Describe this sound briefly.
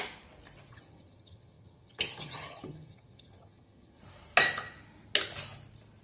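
A metal fork clinking and scraping against a ceramic bowl while raw chicken is mixed into a yogurt and black pepper marinade.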